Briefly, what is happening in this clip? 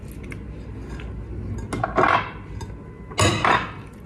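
Metal spoon clinking and scraping against a glass mixing bowl while scooping ground meat filling: about six sharp clinks at uneven intervals, a few with a short ring.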